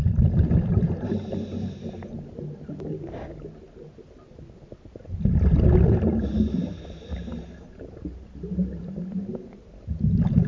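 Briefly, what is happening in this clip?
Scuba diver breathing through a regulator, heard underwater.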